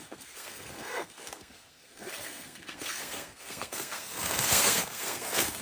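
Zipper being run open on a fabric sleeping-bag carry sack, in short rasping strokes, then nylon rustling as the sleeping bag is pulled out, louder near the end.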